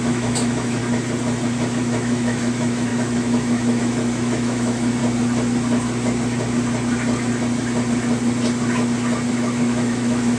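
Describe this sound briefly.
A steady low electrical hum from a running motor or appliance, unchanging throughout, with a few faint clicks scattered over it.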